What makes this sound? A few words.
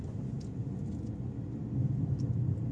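car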